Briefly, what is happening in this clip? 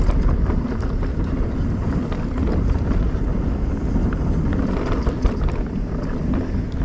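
Specialized S-Works Enduro mountain bike descending a dirt trail: tyres rolling over dirt and rocks, the bike rattling and clattering over bumps, with wind on the camera microphone throughout.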